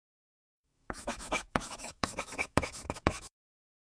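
Chalk writing on a chalkboard: a quick run of short scratching strokes that starts about a second in and stops shortly before the end.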